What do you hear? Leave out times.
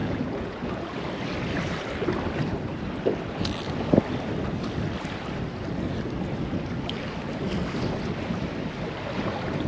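Wind buffeting the microphone over the wash of choppy sea against a small boat's hull, with a few brief louder slaps.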